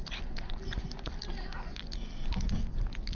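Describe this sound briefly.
A puppy's close-up mouth sounds: irregular wet smacks, clicks and chewing noises right by the microphone.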